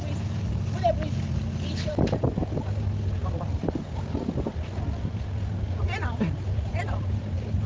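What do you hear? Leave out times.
Scattered voices and short shouts over a steady low hum.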